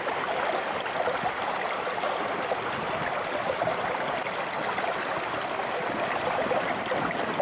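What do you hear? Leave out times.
Shallow stream water rushing and splashing over rocks, heard close up: a steady, even babble.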